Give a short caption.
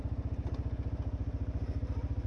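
CFMOTO 520S ATV's single-cylinder engine running at crawling speed, its revs rising and falling with the throttle, while the tyres crunch over loose stones and through shallow creek water.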